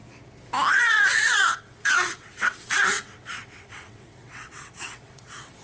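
A four-month-old baby vocalizing: one loud, high-pitched wavering squeal about half a second in, then shorter, fainter squeaks and breathy sounds that die away.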